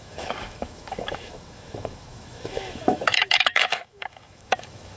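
Handling noises: a quick run of sharp clicks and rattles about three seconds in, then a few single clicks, as a freshly caught bluegill is handled over the water.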